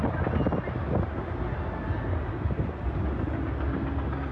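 Fireworks going off at a distance: a steady low rumble of many booms and crackles, thickest in the first second or so, with one sharp crack near the end.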